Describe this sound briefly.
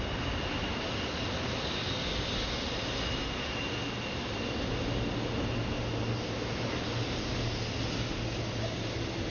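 0 Series Shinkansen train pulling out along the platform and running past, a steady rumble of wheels on rail with a low hum and a faint high whine.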